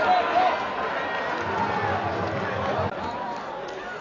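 Live football match sound in an open stadium: several men's voices shouting and calling over one another, loudest in the first second, above steady open-air crowd ambience.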